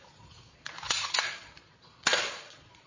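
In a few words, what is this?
airsoft pistol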